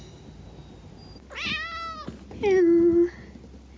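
Domestic cat meowing twice: a quieter meow that rises and falls about one and a half seconds in, then a louder one that drops in pitch and holds.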